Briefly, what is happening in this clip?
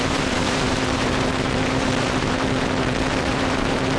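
Steady hiss of static with a constant low hum.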